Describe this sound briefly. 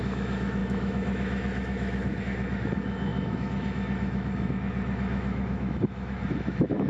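Diesel locomotive engines running with a steady low hum.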